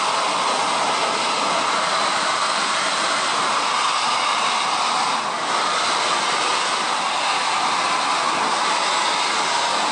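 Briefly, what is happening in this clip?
Steam locomotive venting steam.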